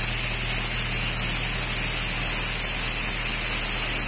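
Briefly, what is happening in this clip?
Paint-spraying rig hissing steadily, a high unbroken hiss, with a steady low hum of its motor underneath.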